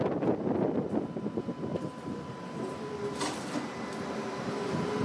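Older streetcar running on its track with the windows open: wind buffets the microphone, easing off in the middle, where a steady whine from the car comes through. There is a single sharp click about halfway.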